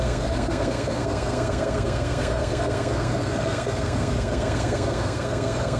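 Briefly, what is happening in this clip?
Lapidary cabbing machine running at turned-down speed with a steady motor hum, as a cabochon on a dop stick is held against its spinning wet leather polishing wheel charged with oxide polish.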